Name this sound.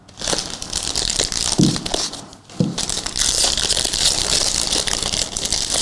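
card pack wrapper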